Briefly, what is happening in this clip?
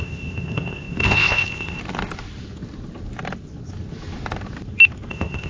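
Scattered small clicks and knocks over a steady low rumble.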